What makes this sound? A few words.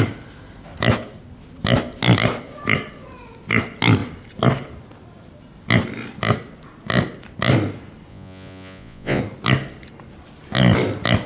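pig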